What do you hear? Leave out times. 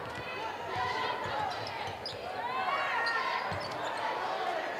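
Basketball dribbled on a hardwood gym court during play, with players' and spectators' voices echoing in the gym.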